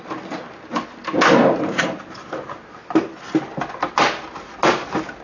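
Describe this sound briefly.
Plastic case of an HP G71 laptop being pried apart and handled by hand: irregular sharp clicks and snaps of plastic with short scrapes between them.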